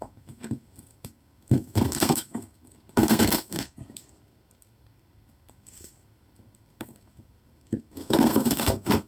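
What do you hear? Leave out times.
Scissor blade slitting and ripping the packing tape and cardboard seams of a parcel, with the cut tape torn back, in irregular bursts of scraping and tearing.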